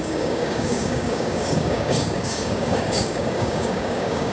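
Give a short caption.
Train running along the line, its wheels rumbling and clacking on the rails.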